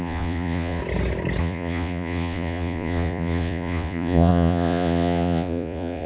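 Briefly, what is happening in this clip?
Two-stroke chainsaw cutting a felled pine trunk into logs: it drops back to idle between cuts, revs up several times, and runs at full throttle through the cuts.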